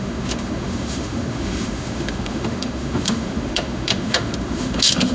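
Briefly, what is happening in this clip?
Socket ratchet wrench with an extension clicking in short runs as a screw is backed out.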